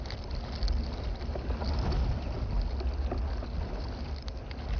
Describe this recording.
Palm trees trunks are covered with matted dry fibres, the remains of leaf fronds from previous years. It's easy to hide a contact microphone amongst them. They sound when a wind blows. Another contactmic picking up the bassier sound of a bigger branch as it meets the trunk recorded in sync is mixed in. DIY piezo contact mics: Triton Bigamp piezo preamps